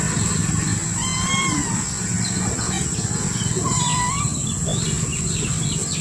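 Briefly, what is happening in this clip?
An animal calling again and again.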